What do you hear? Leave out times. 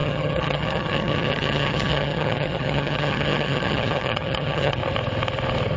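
Supermoto motorcycle engine running along a dirt trail, the revs rising and falling with the throttle.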